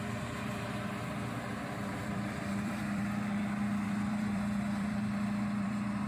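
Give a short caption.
John Deere combine harvester running while cutting wheat: a steady engine drone that grows louder as the machine comes closer.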